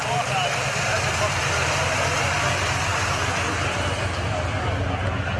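Single-turbo Pontiac Trans Am V8 idling steadily, a low even hum that grows a little stronger in the second half, with faint crowd chatter behind it.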